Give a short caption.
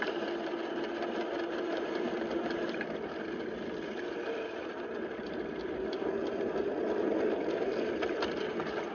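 Ride-on scale Mack locomotive running along its track.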